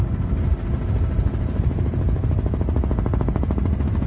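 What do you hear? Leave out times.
Helicopter in flight.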